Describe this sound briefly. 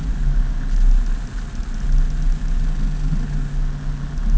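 Mercedes-Benz C-Class coupe heard from inside the cabin while driving: a steady low road rumble under an engine drone that drops away and picks up again a few times, with short pitch glides, as the driver works the manual gearbox.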